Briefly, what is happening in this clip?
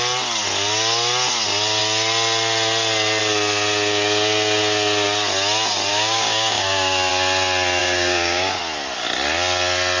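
Old Stihl two-stroke chainsaw ripping lengthwise through a palm log at high revs.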